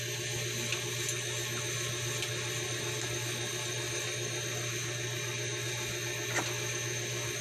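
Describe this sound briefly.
A wooden spatula stirring a thick cream sauce in a saucepan, with a few faint taps, over a steady hiss and low hum.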